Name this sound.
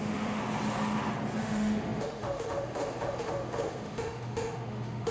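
hammer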